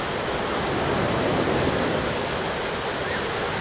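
Thunderstorm ambience: a steady rushing noise that swells slightly between one and two seconds in.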